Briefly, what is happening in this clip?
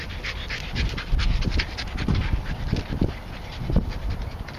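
German Shepherd detection dog panting quickly and steadily, short breaths in rapid succession, as it works a scent search.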